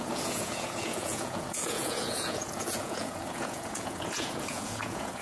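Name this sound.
chopsticks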